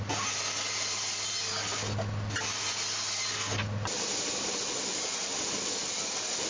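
Bandsaw cutting a segmented wooden bowl in half: a steady hiss of the blade in the wood over the motor's low hum, broken by a couple of brief gaps. A little over three and a half seconds in it changes to an edge sander's belt sanding the wood.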